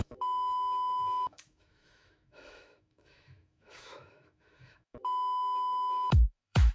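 Two beeps of a steady, high TV test tone, each about a second long and about five seconds apart, like the tone played over colour bars. Faint murmuring between them; deep drum hits start near the end.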